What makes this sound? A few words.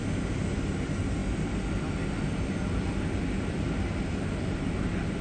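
airliner cabin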